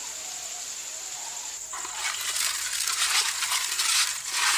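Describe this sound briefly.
Hands mixing raw fish chunks with coarse salt in an earthenware pot.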